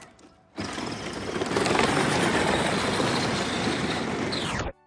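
Battery-powered Power Wheels ride-on toy driving over brick pavers: its electric drive and hard plastic tyres make a loud, steady noise that starts about half a second in and cuts off abruptly near the end.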